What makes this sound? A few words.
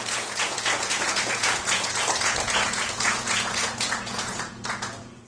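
applause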